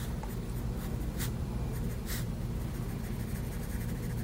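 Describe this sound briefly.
Graphite pencil shading on paper: steady, soft scratching of quick back-and-forth strokes, with a few faint ticks.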